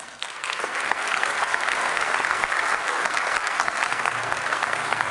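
Audience applauding, starting about half a second in and holding steady, as a plaque is presented on stage.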